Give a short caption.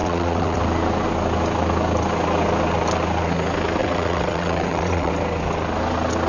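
Rescue helicopter hovering overhead, its rotor and engine running steadily with a deep rhythmic throb, heard from close beneath on the long line.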